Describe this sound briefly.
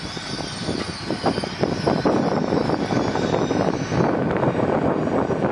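A long passenger train running past at speed: a steady rumble of wheels on rail, with a rapid, uneven clatter of wheels over rail joints and pointwork.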